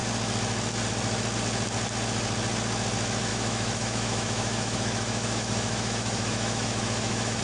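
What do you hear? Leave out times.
Continuous electric arc welding on a tractor track roller: the arc's steady crackling hiss over an unbroken low hum from the welding machine or power supply.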